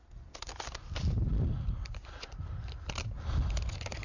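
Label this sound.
garden fork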